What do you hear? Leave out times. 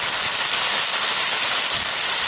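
Steady hiss of rain falling, with scattered faint low thuds.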